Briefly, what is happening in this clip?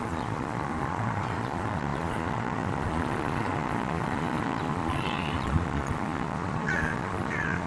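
Crows cawing now and then over a steady low rumble of distant traffic.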